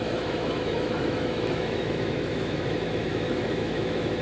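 Steady hum with a constant rushing noise inside a truck cab, typical of the idling truck and its air-conditioning fan.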